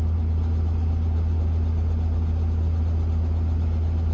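Helicopter's engine and rotors running steadily on the ground, a loud constant drone heard from inside the cabin.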